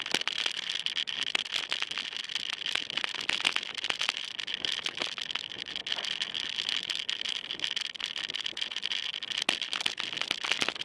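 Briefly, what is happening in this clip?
Mountain bike clattering and rattling over a rough dirt and gravel trail, a dense run of small knocks from the frame and tyres on stones, over a steady high hiss.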